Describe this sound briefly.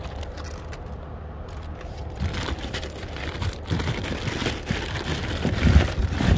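Hand rummaging through a cardboard box of carded fashion jewelry: cardboard display cards and plastic bags crinkling and rustling, with small clicks and knocks.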